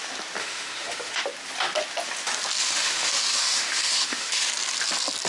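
Kitchen knife chopping zucchini on a wooden cutting board: scattered knocks, with a soft rustling hiss in the middle and a quick run of knocks near the end.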